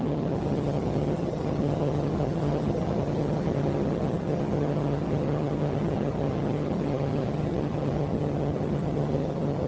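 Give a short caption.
Sea surf breaking on a sandy beach: a steady, unbroken rush of waves.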